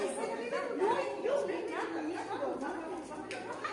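Several people talking over one another in lively chatter, in a large, echoing hall.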